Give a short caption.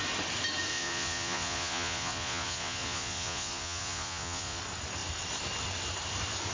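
Miniature live-steam locomotive pulling passenger cars into a station, its steam hissing steadily.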